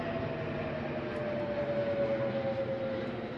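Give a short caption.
Royal Australian Air Force KC-30A tanker (Airbus A330 MRTT) passing overhead on its twin turbofan engines: a steady jet rumble with a strong whine that falls smoothly in pitch as the aircraft goes by and draws away.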